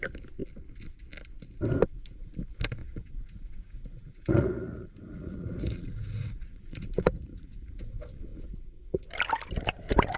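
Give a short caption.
Underwater sound heard through a diver's camera housing: a low rush and gurgle of moving water, broken by sharp clicks and knocks as the speared fish, spear shaft and line are handled.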